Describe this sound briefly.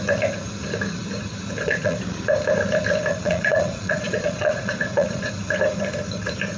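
Water from a bathroom tap trickling and dripping into a sink, an uneven patter of small splashes.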